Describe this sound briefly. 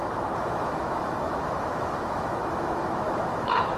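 Common raven calling.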